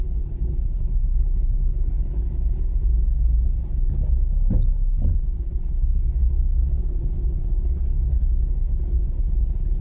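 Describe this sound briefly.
Norfolk Southern coal train passing, heard from inside a car.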